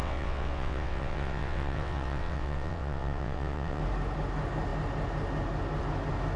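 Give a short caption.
Heavy diesel engine running steadily.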